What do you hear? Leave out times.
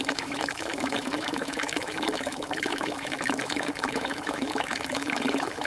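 Steady trickle and patter of water.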